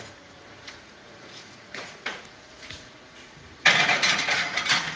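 A few light clicks, then about four seconds in a loud, rattling scrape lasting just over a second as the oven is opened and the cake pan is slid onto its metal rack.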